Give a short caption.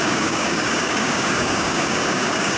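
Steady rush of a fast-flowing river, an even noise without breaks.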